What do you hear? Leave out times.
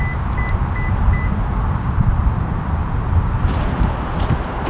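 Steady outdoor wind rumble on the microphone beside a Lexus GX460.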